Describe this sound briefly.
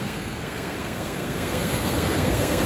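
Ocean waves breaking and washing up onto a sandy beach.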